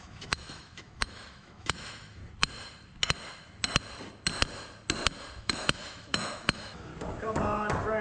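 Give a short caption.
Hammer driving steel stakes beside metal concrete forms.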